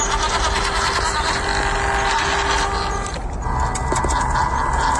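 Small electric motor and gear drive of a 1/16 scale WPL RC crawler whining as it drives, with small clicks from the drivetrain and tyres on rock. The whine changes pitch a little past halfway.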